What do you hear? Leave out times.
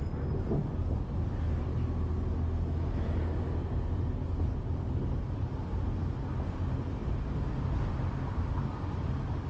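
Steady low rumble of a songthaew pickup's engine and tyre noise, heard from its open rear step while it drives.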